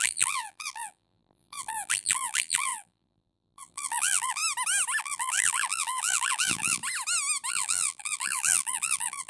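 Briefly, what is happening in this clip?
Rubber starfish squeaky toy squeezed by hand.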